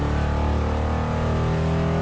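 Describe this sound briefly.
Chevrolet 454 big-block V8 running at full load on an engine dynamometer, breathing through a four-barrel carburetor on its stock cast-iron intake.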